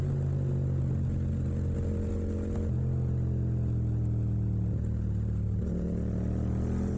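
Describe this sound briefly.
Yamaha MT-07 (FZ-07) parallel-twin engine under way, heard raw without wind noise.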